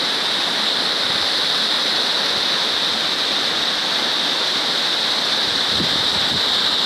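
Small mountain waterfall cascading down a rocky gully: a steady, even rush of falling and splashing water.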